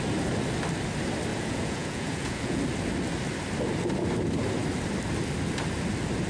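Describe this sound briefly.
Steady rain of a thunderstorm, with thunder rumbling over it.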